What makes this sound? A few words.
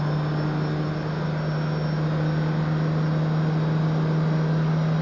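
diesel engine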